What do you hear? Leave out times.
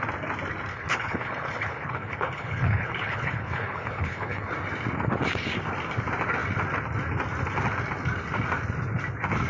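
Bicycle ridden over a rough, muddy dirt track: a steady rolling noise from the tyres and the bike.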